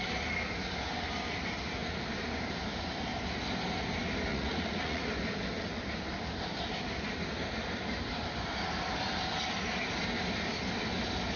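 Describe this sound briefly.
Loaded freight cars of a BNSF slab train rolling past close by, their steel wheels running on the rails with a steady rumble and clatter.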